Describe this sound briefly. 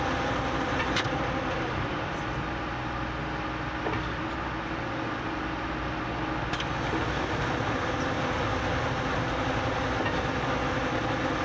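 Putzmeister trailer concrete pump running steadily while pumping concrete, its engine droning.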